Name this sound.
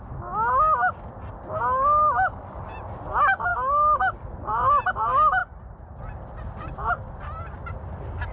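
goose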